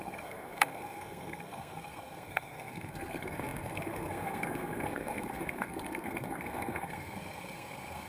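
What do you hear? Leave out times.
Underwater camera recording of a diver's scuba breathing.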